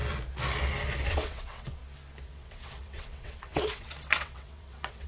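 Edge beveler scraping along the edge of damp, freshly dyed veg-tan leather for about two seconds, snagging a little because the leather is still wet. Then a few light separate clicks as the tool and leather are handled.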